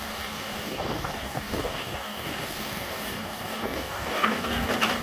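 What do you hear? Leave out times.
Volvo crawler excavator's diesel engine running under working load as the hydraulic arm lifts and swings a bucket of soil, with a steady whine that rises and drops away in stretches and a few short knocks.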